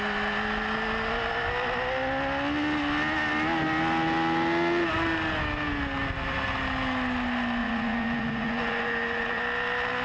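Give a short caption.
BMW S1000RR's inline-four engine running at high revs on track.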